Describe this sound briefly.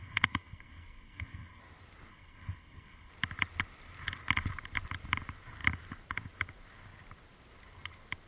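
Skis swishing through deep powder snow in a run of turns, with many sharp clicks and knocks over the hiss. It is busiest for most of the run.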